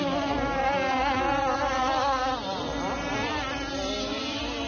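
Several 30cc two-stroke gasoline engines of radio-controlled racing boats running at high revs, their whines overlapping. The pitch sways as the boats pass, with one dipping and rising about two and a half seconds in.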